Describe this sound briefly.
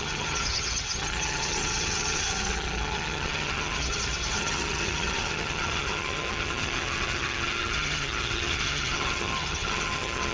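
Go-kart engine heard on board, its pitch rising and falling again and again as the kart accelerates out of corners and backs off into them.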